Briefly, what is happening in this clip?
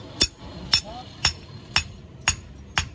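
Hand hammer striking an axe head forged from truck leaf-spring steel, held with tongs on a steel anvil block.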